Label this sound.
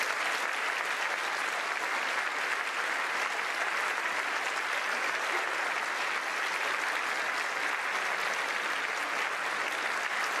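applause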